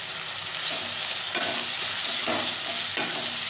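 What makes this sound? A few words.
frying food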